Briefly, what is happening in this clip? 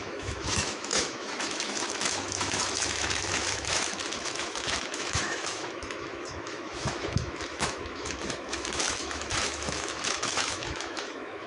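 Plastic courier mailer bag crinkling and crackling as hands grip, turn and squeeze it, with scattered sharp crackles.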